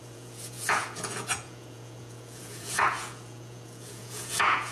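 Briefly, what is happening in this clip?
Knife cutting a raw peeled potato into fry-sized sticks on a wooden cutting board.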